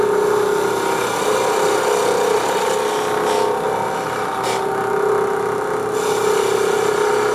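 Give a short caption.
Spindle gouge cutting into a spinning wood blank on a lathe: a continuous cutting noise of shavings being peeled off over the steady hum of the running lathe. The cutting noise strengthens and eases a few times as the tool is worked in.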